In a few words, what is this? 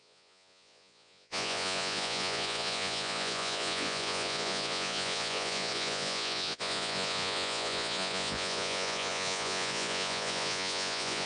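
river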